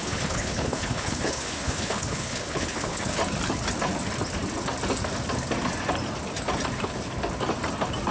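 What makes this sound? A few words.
steam locomotive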